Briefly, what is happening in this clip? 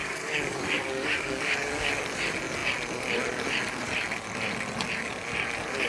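An American Flyer S-gauge toy train running on its track, heard close up from a car being towed behind the Northern steam engine.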